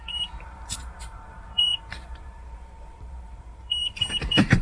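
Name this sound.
reverse beeper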